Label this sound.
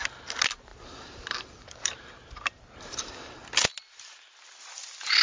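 footsteps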